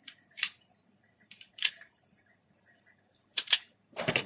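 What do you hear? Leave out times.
Small hard objects being handled on a workbench: about six sharp clicks and taps.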